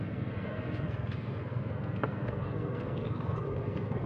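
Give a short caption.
A motor engine running with a steady drone.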